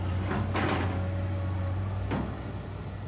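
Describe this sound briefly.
Komatsu PC200-8M0 hydraulic excavator working, its diesel engine running steadily with a faint steady whine over the low hum.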